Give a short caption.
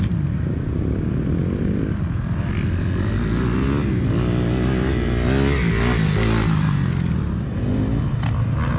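Dirt bike engines revving hard as riders race by on a dirt track, the pitch climbing and dropping again and again with throttle and gear changes. Several bikes are heard at once, their sounds overlapping.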